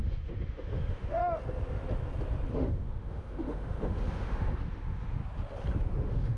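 Wind buffeting an action camera's microphone as it moves, a heavy low rumble, with one short squeak that rises and falls in pitch about one and a half seconds in.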